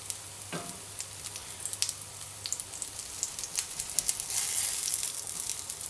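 Okara mochi pancakes frying in olive oil in a frying pan: a steady sizzle with scattered crackling pops that get busier a little past the middle.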